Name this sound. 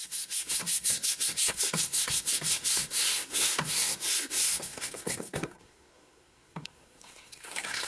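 pouring and scrubbing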